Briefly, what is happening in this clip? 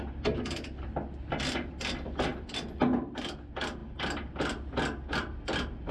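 Load chains clanking and a ratchet chain binder being worked to release the tie-down chains.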